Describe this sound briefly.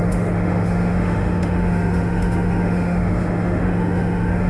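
A steady low mechanical hum with a faint hiss under it, and a few faint soft ticks.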